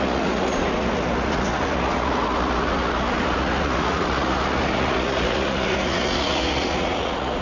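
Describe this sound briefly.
City street traffic: a steady rumble of cars on the road.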